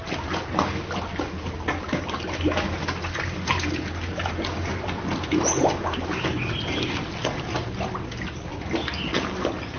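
Several piglets slurping and chomping soaked bran mash from a trough: a dense, irregular run of wet smacking and lapping sounds over a steady low hum.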